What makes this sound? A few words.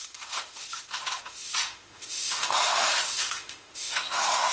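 broom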